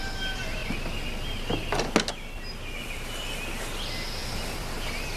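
Evening outdoor ambience: birds calling in short chirps over a steady low background hum, with one sharp click about two seconds in.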